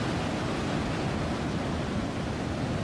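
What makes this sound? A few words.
ocean waves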